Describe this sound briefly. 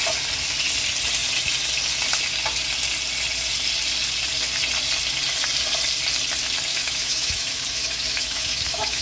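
Cut pieces of steak sizzling as they fry in a pan of hot fat on an electric stove, with a few light clicks of metal tongs against the pan as the pieces are moved.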